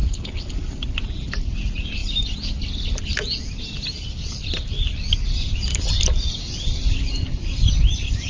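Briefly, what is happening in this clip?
Small birds chirping over a low rumble on the microphone, with water splashing and clicking as a hand stirs a basin of fish fry.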